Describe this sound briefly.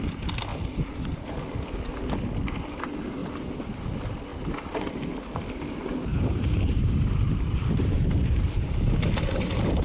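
Mountain bike riding down a dirt singletrack: wind buffeting the microphone over the rumble of knobby tyres on dirt, with frequent clicks and rattles of the bike over bumps.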